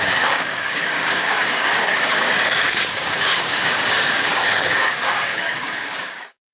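Carrera Go slot cars running along the plastic track with a steady whir, and two sharp clattering knocks about two and a half seconds in as a car crashes off the track. The sound cuts off suddenly near the end.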